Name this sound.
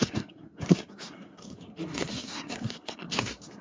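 footsteps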